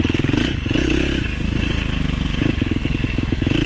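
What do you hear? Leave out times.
Husqvarna FC350 dirt bike's four-stroke single-cylinder engine running under way, its revs rising and falling unevenly with the throttle. Scattered clattering comes from the bike over rough ground.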